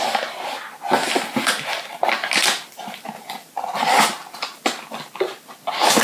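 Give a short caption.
A cardboard box of cornflour and its inner bag being opened and handled.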